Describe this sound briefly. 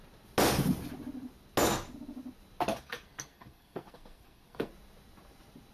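Hammer knocks on a wooden bench block.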